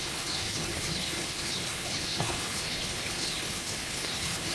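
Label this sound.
forest ambience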